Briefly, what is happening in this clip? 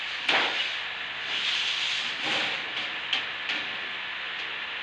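Sheet steel sliding and scraping over a metal worktable as it is pushed into a press brake, in two long swells of rubbing noise.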